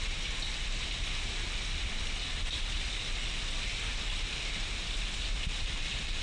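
Light rain falling in a steady hiss, with a low steady rumble beneath it.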